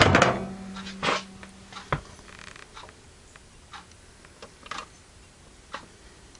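Microwave oven door clunking open, with a short hum. Then scattered light ticks and pops from the just-cooked Easy Mac cup as steam lifts its lid and lets it settle on the rim.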